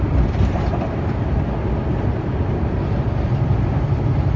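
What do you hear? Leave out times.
Truck engine and road noise heard inside the cab while cruising at highway speed: a steady drone.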